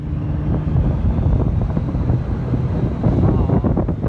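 Heavy wind buffeting the phone microphone as an inflatable banana boat is towed fast over snow and ice, with a low rumble underneath.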